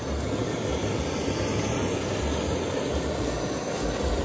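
A yakiniku grill running under a slice of kalbi on its wire mesh: a steady low roar with a deep rumble beneath it.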